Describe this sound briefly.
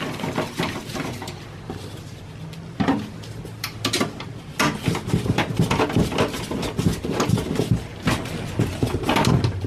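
Screwdriver driving screws into a steel PC case to fasten a power supply in place: irregular small metallic clicks, taps and scrapes.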